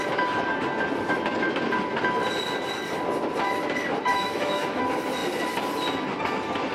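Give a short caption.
Sri Lanka Railways passenger coaches rolling past close by: a steady loud rumble and clatter of wheels on the rails, with thin high metallic squeals coming and going.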